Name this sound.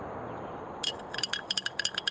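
straw in glass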